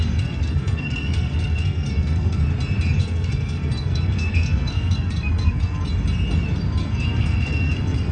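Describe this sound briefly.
Freight boxcars rolling slowly by on jointed track, a steady low rumble of steel wheels on rail, with a thin high wheel squeal coming and going.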